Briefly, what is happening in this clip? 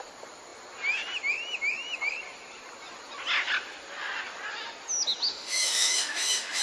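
Wild birds calling over a steady background hiss: scattered chirps, a short trill and a run of falling whistles.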